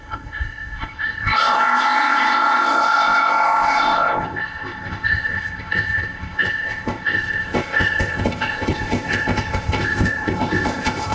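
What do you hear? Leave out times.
Budd Rail Diesel Car's air horn sounding the grade-crossing signal: two long blasts, a short one and a long one. Between the first two blasts the railcar passes close by, its engine and wheels rumbling and clattering over the rails.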